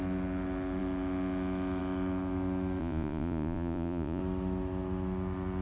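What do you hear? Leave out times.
Container ship's horn sounding long, deep, steady blasts.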